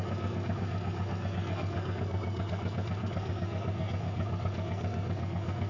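A small fishing boat's inboard engine running steadily at low revs, with an even, rhythmic throb.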